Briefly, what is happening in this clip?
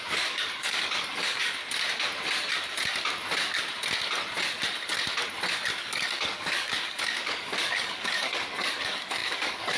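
Jacquard power loom running, a loud, steady clatter of evenly repeated knocks.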